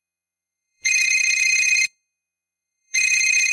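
Push-button desk telephone ringing in a steady repeating cadence: the tail of one ring at the very start, then a full ring of about a second starting about a second in, and another starting near the end, with about a second of silence between rings. Each ring is a steady high-pitched tone.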